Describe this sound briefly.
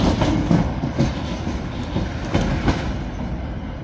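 Freight container wagons rolling past, their wheels clattering over the rail joints in a steady repeating rhythm over a heavy rumble.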